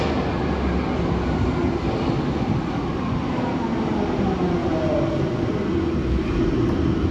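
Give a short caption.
Berlin U-Bahn F-series train running into an underground station and braking to a stop: a steady rumble of wheels on rail, with a whine that falls in pitch as it slows.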